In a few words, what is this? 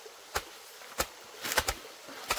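chopping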